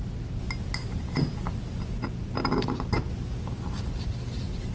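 Sparse small clicks and light taps of folding-knife parts and tools being handled during reassembly: a sharp tick about a second in, a louder click half a second later, and a short cluster of clicks about three seconds in, over a faint low hum.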